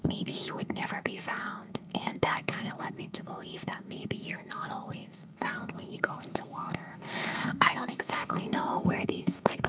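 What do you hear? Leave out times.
A woman whispering close to the microphone, talking on with only brief pauses.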